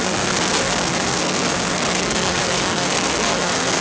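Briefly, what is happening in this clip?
Turnigy Park 250 2200 kV brushless electric motor spinning a 5 x 4.3 propeller at steady cruise, a loud even drone with a steady hum and rushing air noise over the on-board camera's microphone.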